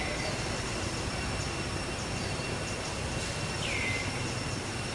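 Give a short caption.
Steady outdoor background noise with a low rumble and a faint, steady high hum.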